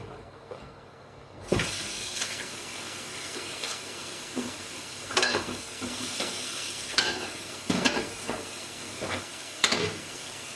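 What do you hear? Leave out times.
Food sizzling in a hot pan.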